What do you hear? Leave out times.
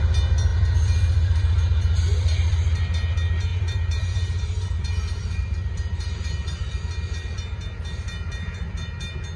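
Amtrak passenger train rolling through a grade crossing, its low rumble fading steadily as the last cars pass and the train moves away. A railroad crossing warning bell rings steadily with even, rapid strokes throughout.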